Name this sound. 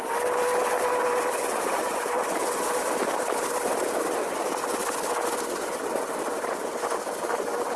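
tractor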